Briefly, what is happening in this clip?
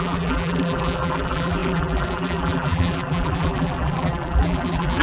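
Steady road traffic of double-decker buses, cars and vans running and passing.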